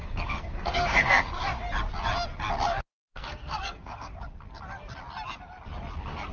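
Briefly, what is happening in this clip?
A flock of flamingos calling, many goose-like honks overlapping.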